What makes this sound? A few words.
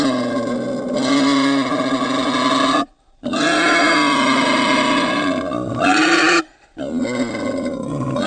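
wild boar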